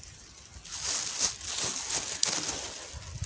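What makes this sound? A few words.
rustling leaves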